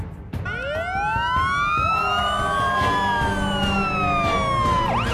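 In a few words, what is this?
siren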